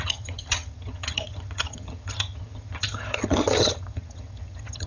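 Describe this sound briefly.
Close-miked chewing of tender boiled duck meat: many short wet clicks and smacks of the mouth.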